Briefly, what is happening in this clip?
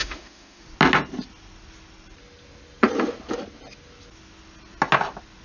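Kitchen knife chopping through a salted herring fillet onto a plastic cutting board.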